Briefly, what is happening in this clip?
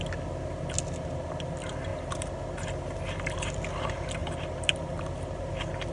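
Chewing with scattered clicks and scrapes of a fork against a takeout food container, over a steady low hum in a car's cabin.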